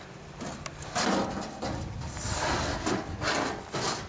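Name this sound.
scrap metal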